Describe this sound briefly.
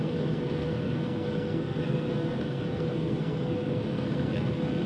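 Cabin noise of a Boeing 737-700 in flight: a steady rush of airflow and the drone of its CFM56 turbofan engines.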